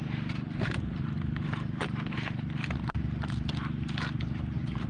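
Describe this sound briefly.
A person eating noodles with crispy pork: chewing.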